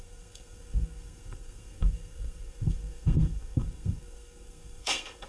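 A series of dull low thumps, about six over three seconds, from footsteps and bumps of a handheld camera being carried, over a steady electrical hum. About five seconds in comes one short, sharp rustle or scrape.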